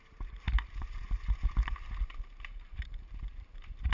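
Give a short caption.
Fixed-gear bike's 28 mm Schwalbe Marathon Supreme tyres rolling over a loose gravel path.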